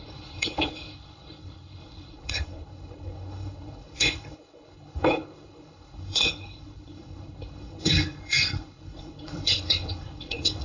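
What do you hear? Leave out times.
Cooking sounds: corn kernels poured into a metal pot and stirred with a wooden spatula.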